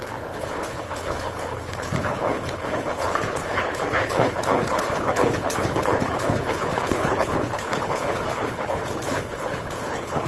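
Hoofbeats of a ridden horse trotting on soft sand arena footing: a steady, rhythmic run of muffled thuds.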